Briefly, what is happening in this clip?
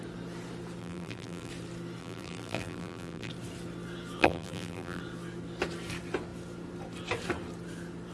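Plastic meat-shredding claws tearing cooked chicken on a ceramic plate: irregular scraping and clicking, with a few sharp clacks where the claws strike the plate. A steady low hum runs underneath.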